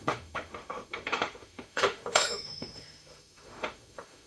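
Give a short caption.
Metal clinks and knocks of a wrench and bolts on a steel mower deck's pulleys.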